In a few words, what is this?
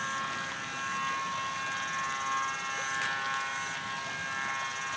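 waves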